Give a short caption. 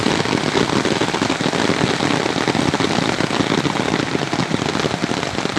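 Hail and rain pelting the ground in a loud, steady patter of countless small, sharp hits.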